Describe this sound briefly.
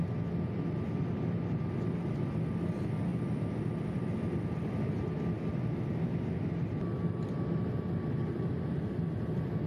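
Steady in-flight cabin noise of a Boeing 787 Dreamliner: the constant low roar of its Rolls-Royce Trent 1000 engines and the airflow past the fuselage, with a few faint steady hums.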